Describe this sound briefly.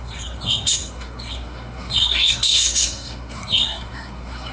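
Pet budgerigars chirping and chattering: a steady stream of short, high chirps with occasional squawks.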